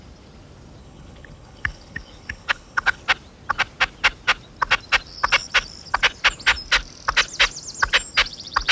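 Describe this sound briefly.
Caged decoy male red-legged partridge calling.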